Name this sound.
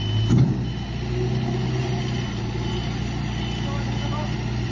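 backhoe loader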